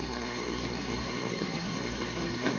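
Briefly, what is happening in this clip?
Steady electrical mains hum in the meeting's microphone and recording system.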